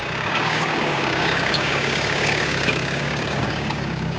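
Four-wheel-drive ute's engine running low and steady as it crawls slowly over a rocky dirt track towing a boat trailer, with rough tyre noise over the stones and a few small knocks.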